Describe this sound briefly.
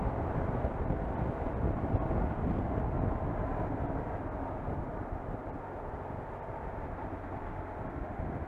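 BMW R1150RT-P police motorcycle's flat-twin boxer engine, heard from the rider's seat, pulling away and revving up through the gears in four rising steps, each broken off by a shift.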